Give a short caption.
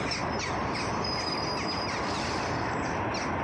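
Steady road traffic on a wide city avenue.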